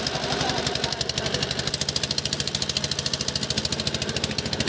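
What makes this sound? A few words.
boat engine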